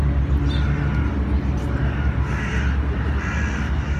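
Crows cawing a few times, each caw about half a second long, over a steady low rumble.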